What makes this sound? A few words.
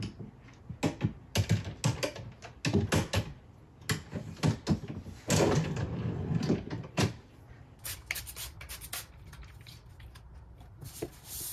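plastic bag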